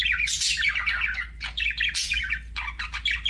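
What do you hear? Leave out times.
Budgerigars chattering and warbling.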